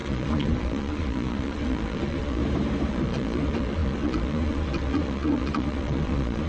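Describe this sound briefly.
A steady low mechanical hum, with a few faint clicks and taps from a screwdriver and hands working among the wiring and cables under the console.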